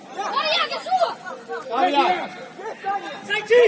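Players' voices shouting and calling out to each other during play, several short overlapping calls, the loudest just before the end.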